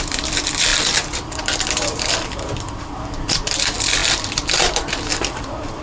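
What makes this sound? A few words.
foil wrapper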